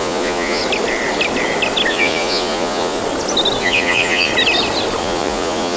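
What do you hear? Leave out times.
Small birds chirping and singing in many short trills over a steady rushing background noise.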